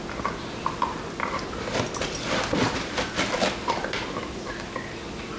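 A puggle gnawing on a Fall Fetch Stick chew toy: irregular soft clicks and knocks of teeth working the stick.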